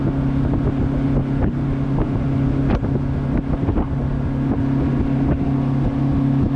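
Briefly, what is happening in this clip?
Outboard jet boat's engine running at a steady cruising pitch under way, with wind buffeting the microphone.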